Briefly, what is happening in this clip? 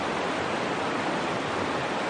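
Fast, shallow mountain river rushing over rocks and boulders: a steady, even rush of water.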